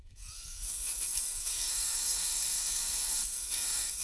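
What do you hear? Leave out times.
Corded electric drill used as a makeshift lathe, spinning a wooden screwdriver handle in its chuck.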